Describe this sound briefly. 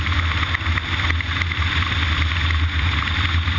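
Steady noise of a moving vehicle.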